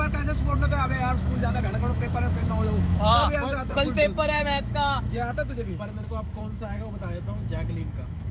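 Vehicle engine humming steadily, heard from inside the passenger cabin, with men's voices over it; the hum drops away about halfway through.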